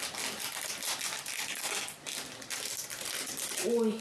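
Thin plastic wrapper of an individually wrapped processed cheese slice crinkling and crackling in quick, irregular little clicks as it is peeled open by hand.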